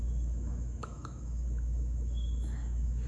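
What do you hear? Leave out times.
Steady low rumble of room noise.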